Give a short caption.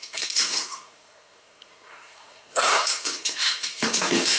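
Small Shiba Inu barking.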